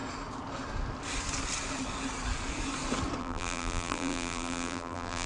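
Mountain bike riding a dirt singletrack trail: a low, continuous rumble of tyres on the trail and wind noise, with a steady hum that comes and goes.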